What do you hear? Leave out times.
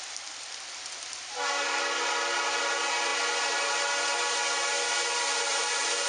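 Leslie RS3L five-chime horn on a GE C40-8W diesel locomotive.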